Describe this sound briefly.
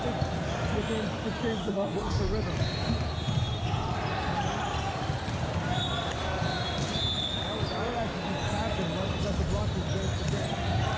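Echoing din of a large gym during volleyball play: many voices talking and calling at once, with repeated short, high sneaker squeaks on the hardwood court and thuds of the ball being struck and bouncing.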